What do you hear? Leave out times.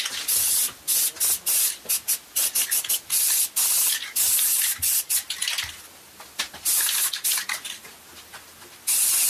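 Aerosol spray paint can hissing in many short sprays with brief gaps between them, as a light green base coat goes on.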